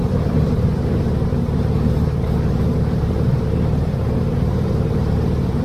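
Small tour boat's engine running at a steady speed, an even low hum that holds without change.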